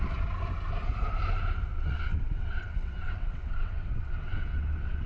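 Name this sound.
ship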